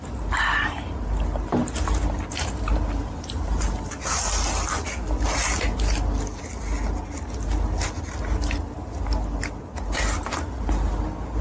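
Close-miked eating sounds: scattered mouth clicks and chewing. Near the middle there is a rustle as a pizza slice is pulled from its cardboard box.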